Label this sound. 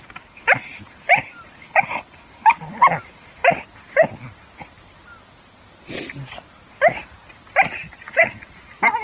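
dog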